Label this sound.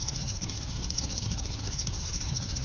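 aircraft engine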